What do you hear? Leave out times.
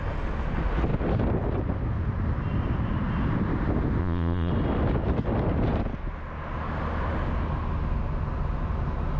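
Steady engine and road noise heard inside a moving car.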